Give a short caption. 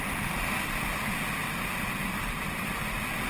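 Wind rushing over a moving camera's microphone, mixed with the rumble of tyres rolling over a gravel road on a fast downhill run. The noise is steady and unbroken throughout.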